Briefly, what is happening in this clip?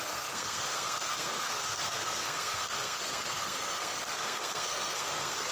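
Steady rain falling in a light shower, an even hiss.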